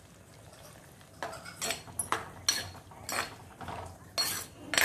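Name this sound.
stirring spoon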